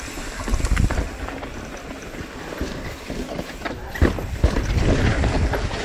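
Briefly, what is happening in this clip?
Mountain bike riding fast down a rough dirt and rock trail: tyres rumbling over the ground, with several sharp knocks and rattles from the bike, and wind buffeting the microphone.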